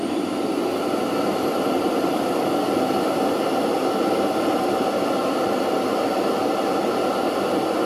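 Roidmi EVE self-emptying dock's suction motor spinning up with a rising whine, then running with a loud, steady whir as it pulls dust from the docked robot vacuum into the dust bag.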